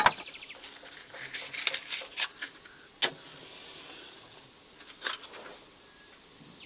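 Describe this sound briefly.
Split firewood logs knocked and set down one at a time on the floor of a brick wood-fired oven: a string of separate wooden clunks and clicks.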